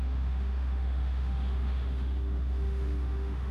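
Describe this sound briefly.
A car being driven: a steady low rumble of engine and road noise.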